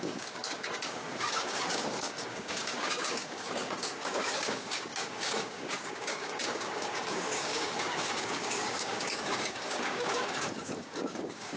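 Road-going tourist mini train moving along a street, heard from an open rear carriage: a steady rumble of tyres and engine with frequent rattles and clicks from the carriages.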